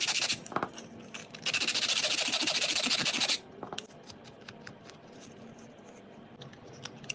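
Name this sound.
sanding block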